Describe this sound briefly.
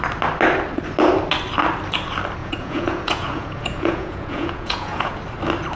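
A person chewing pieces of broken baked-clay pot close to the microphone.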